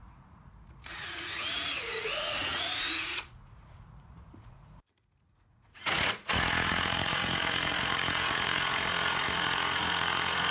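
Cordless drill boring through steel angle iron into a wooden beam, its pitch wavering under load. After a short break, a cordless impact wrench hammers a bolt down through the steel into the wood in a steady rapid rattle.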